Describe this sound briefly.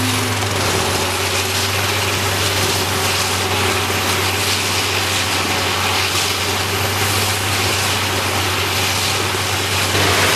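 Peterson 4310B drum chipper running under load while chipping logs: a steady, loud engine drone under a continuous rush of chips.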